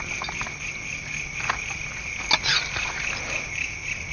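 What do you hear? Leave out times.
Crickets and other night insects chirping steadily in two high, unbroken bands, with faint small clicks.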